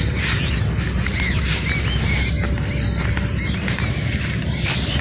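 Small birds chirping faintly in short, scattered calls over a steady low background rumble, with a brief click near the end.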